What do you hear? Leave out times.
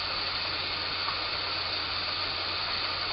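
Steady hiss of recording noise with a low, even hum beneath it, unchanging and with no distinct events.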